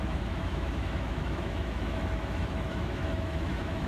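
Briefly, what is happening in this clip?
Moving walkway running.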